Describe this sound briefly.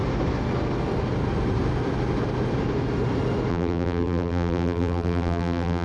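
Motorcycle cruising at steady highway speed: the engine holds one even low hum under constant wind and road noise, with no change in pace.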